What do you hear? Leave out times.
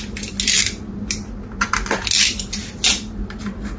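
Cardboard retail box and card inner tray being handled and opened by hand.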